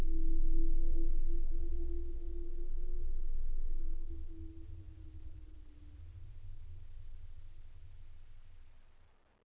Antalgė, Lithuania, sculpture Travelling Pot Making Machine
Open air sculpture park in Antalge village. There is a large exposition of metal sculptures and instaliations. Now you can visit and listen art. Multichannel recording using geophone, contact mics, elecytomagnetic antenna Ether.
Utenos rajono savivaldybė, Utenos apskritis, Lietuva, 24 July, 16:30